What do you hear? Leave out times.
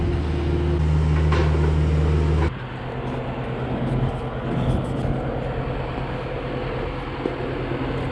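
Tractor engine running steadily with a low hum.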